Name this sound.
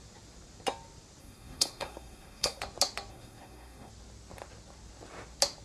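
switch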